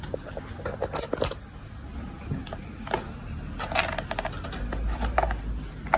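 Light, irregular clicks and scrapes of a plastic box knocking and rubbing against the wire bars of a hamster cage as it is handled. A small cluster of clicks comes about four seconds in.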